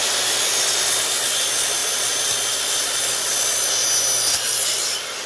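Miter saw (chop saw) running and cutting through a cellular shade's headrail and fabric stack. Near the end the trigger is released and the motor winds down with a falling whine.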